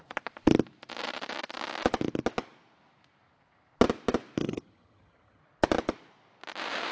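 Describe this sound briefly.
Cutting Edge CE1000 multi-shot firework cake firing: over a dozen sharp bangs, several in quick succession.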